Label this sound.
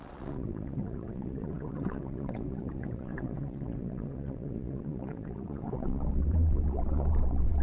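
underwater ambience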